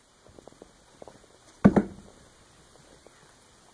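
A calico cat jumping down from a kitchen counter: a few light taps as it steps, then a loud double thump about two seconds in as it lands on a wooden floor.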